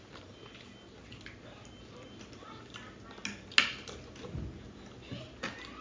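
Soft eating sounds at a table: fried chicken pulled apart by hand, and scattered clicks of plastic forks and fingers on plastic plates, with one sharper click a little under four seconds in.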